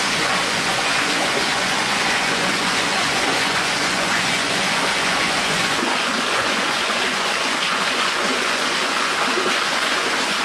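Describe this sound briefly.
Spring water running and splashing steadily in a continuous, even rush.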